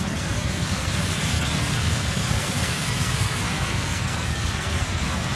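Motor scooter and cars driving through shallow floodwater on a road, their tyres splashing and spraying water in a steady rushing noise.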